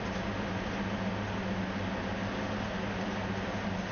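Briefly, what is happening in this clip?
Steady, loud machine hum.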